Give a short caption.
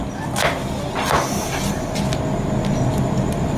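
Chef's knife slicing vegetables and striking a bamboo cutting board.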